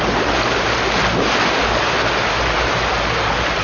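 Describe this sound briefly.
Small, shallow waves washing softly over a flat sandy beach as the tide comes in.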